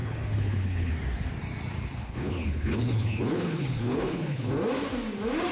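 Triumph Daytona's three-cylinder engine with an Arrow slip-on exhaust, running steadily for about two seconds, then revved up and down in several quick throttle blips.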